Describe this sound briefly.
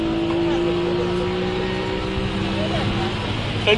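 Road traffic: vehicles passing one after another.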